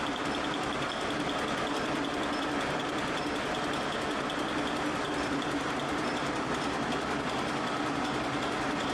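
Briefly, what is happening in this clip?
Stationary diesel engine running steadily, driving a pump or compressor through vee belts, with an even mechanical clatter.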